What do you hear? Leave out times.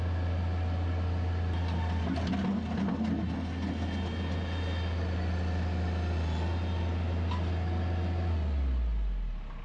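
Engine of a mini stand-on track loader running at high throttle with a steady hum.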